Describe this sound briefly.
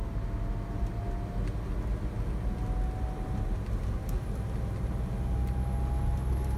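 Scania K360 coach's rear-mounted diesel engine accelerating, heard from inside the passenger saloon, over a steady road rumble.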